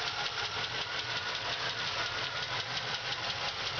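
Oldsmobile 350 V8 idling steadily with a fast, even ticking. The tick fits the exhaust manifold leak on the left side and the worn lifter that the owner points out.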